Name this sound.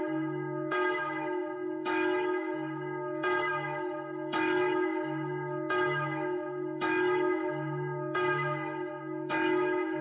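church bell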